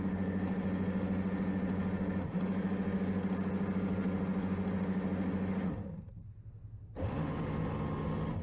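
Small electric motor and propeller of a toy remote-control boat running with a steady, pitched whine, heard close up from a camera on the hull. The motor cuts out for about a second roughly two-thirds of the way through, starts again, and dips briefly near the end.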